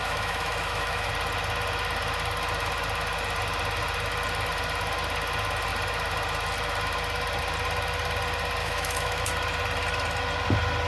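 A small machine running with a steady whirr and hum and a fast, even rattle. A few sharp clicks come near the end, and after one of them the low hum grows louder.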